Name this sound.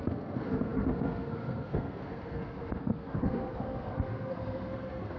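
fireworks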